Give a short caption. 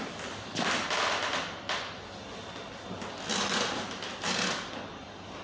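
A few brief knocks and thuds over a steady low hum.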